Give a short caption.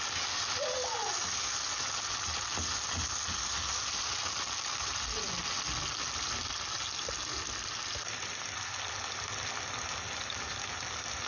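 Onions and tomato frying in oil in a stainless steel pan, a steady sizzle, stirred with a wooden spatula that now and then clicks against the pan.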